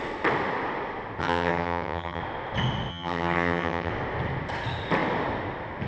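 Squash rally: the ball knocking sharply off the rackets and the court walls about once a second. Between the knocks, a few short high squeaks of sneakers on the wooden court floor.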